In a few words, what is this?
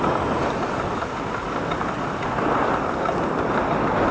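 road noise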